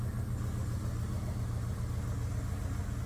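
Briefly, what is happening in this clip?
Vehicle engine idling steadily through a new exhaust system with no catalytic converter, a low, even idle that doesn't change pitch.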